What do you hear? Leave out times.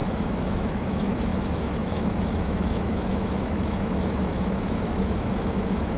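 Cooling blowers of an EF64 electric locomotive running steadily at speed while it stands: an even hum with a constant high-pitched whine.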